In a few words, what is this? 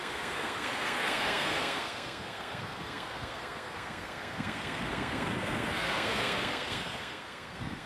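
ocean waves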